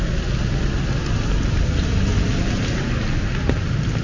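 Light rain falling on wet pavement, a steady hiss, over a continuous low rumble of road traffic.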